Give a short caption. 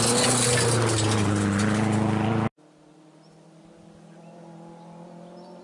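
Rally car passing at speed on a gravel stage, its engine running hard at high revs and dropping in pitch as it goes by, with gravel spraying and stones pattering.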